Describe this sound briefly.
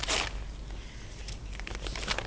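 Paper envelope and letter handled by hand: several short, faint rustles and crinkles as the envelope is torn open and the sheet of paper unfolded.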